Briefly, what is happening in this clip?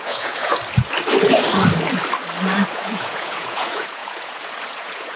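Shallow river water running over stones in a steady hiss.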